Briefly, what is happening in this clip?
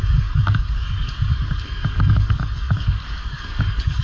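Water sloshing against a rocky pool edge under a low rumble.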